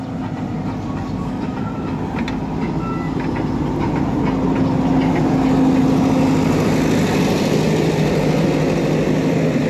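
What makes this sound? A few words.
diesel engine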